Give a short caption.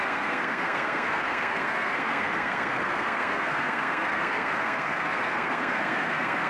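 A large audience applauding: many people clapping together in steady, sustained applause.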